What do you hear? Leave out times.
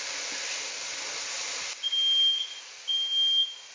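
Shredded potatoes and leek sizzling in butter and oil in a frying pan while being stirred with a wooden spatula.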